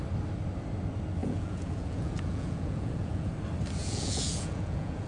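Steady low rumble of a long double-stack intermodal freight train rolling across a steel girder bridge, with a brief hiss about four seconds in.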